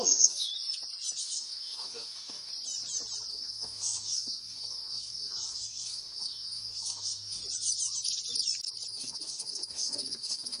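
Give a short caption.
A shrill, steady chorus of insects.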